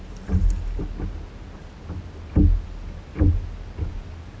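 Water slapping against the plastic hull of a Hobie Outback fishing kayak: dull thuds, one about half a second in and two louder ones a little past the middle, over a low steady rumble.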